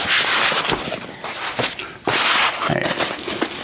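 Cardboard box and foam packaging being handled: a few rustling, scraping swishes with a couple of short knocks as the packing is lifted out and set down on the table.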